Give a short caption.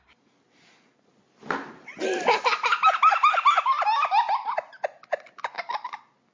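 A small dog barking, a run of short barks.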